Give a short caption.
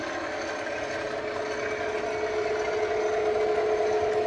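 Model trains running on the layout.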